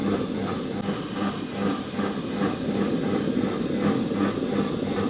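Silvercrest Monsieur Cuisine (SKMH 1100) kitchen robot running its steam cooking programme: a steady hiss of steam from the boiling water under the steamer basket, with the machine's low running noise beneath.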